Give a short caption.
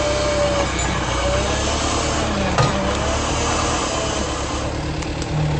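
An LKT 81 skidder's diesel engine running steadily.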